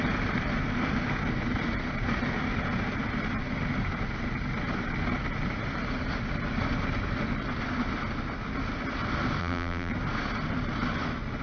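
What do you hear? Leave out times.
Motorcycle riding at about 40 km/h in city traffic.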